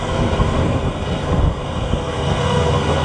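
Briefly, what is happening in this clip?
Heavy rotator tow truck's diesel engine running with a steady low rumble.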